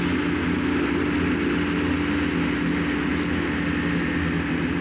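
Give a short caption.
Large Jacobsen mower's engine running steadily under load as it mows, a constant low hum with a haze of noise over it, gradually getting a little fainter.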